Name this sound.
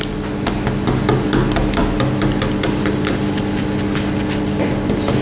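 plastic wrapper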